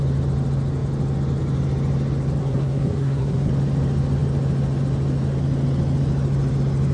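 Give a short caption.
Helicopter in flight: engine and rotor running steadily, a constant low hum with no change in pitch.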